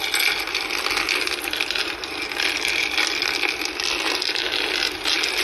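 Cocoa beans rattling and clicking as the stirring paddle of a cocoa-bean roaster pushes them around its pan, a steady dense patter of small knocks, rolling like pebbles on a beach.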